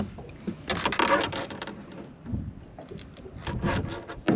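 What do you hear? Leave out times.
Irregular clattering and light jangling from a landing net and a crankbait's treble hooks being handled while a largemouth bass is worked free of the net, in several short bursts of knocks and rattles.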